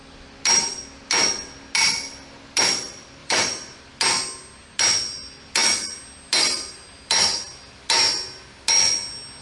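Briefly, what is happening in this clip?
Ball-peen hammers striking steel, each blow a sharp metallic clang with a brief ring, as seized pins are driven out of a tank's steel vision-block mechanism clamped in a vise.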